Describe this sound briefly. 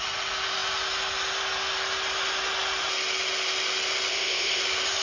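Power drill spinning a wire brush wheel against a rusty bolt clamped in a vise, scrubbing off the rust: a steady motor whine under a loud scratching hiss.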